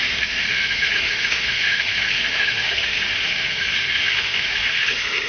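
Hot cooking oil sizzling steadily in a wok as fish fries in it.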